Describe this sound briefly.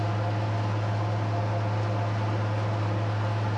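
International 1256 tractor and PTO-driven New Holland 790 forage harvester running steadily under load, chopping standing corn with a low, even drone.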